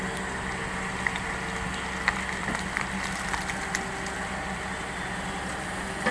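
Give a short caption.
Hyundai 220LC crawler excavator's diesel engine running steadily as it digs and swings a bucket of soil, with a few sharp knocks and clanks from the bucket.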